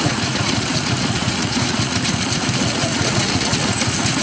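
Vintage steel-wheeled tractor engine running steadily with a rapid, even beat while pulling a working reaper-binder.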